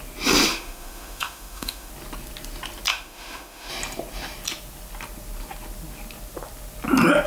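A man chewing food, with small clicks of a fork against a plate. Near the end comes a louder, short breathy vocal noise.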